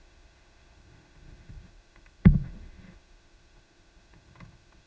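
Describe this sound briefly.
Knocks and thumps on a Delta 12.10 kayak's hull as it is paddled on calm water.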